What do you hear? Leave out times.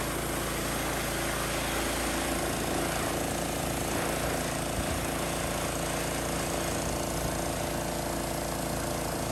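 Predator pressure washer's small single-cylinder Honda-clone engine running steadily on its newly fitted replacement carburetor.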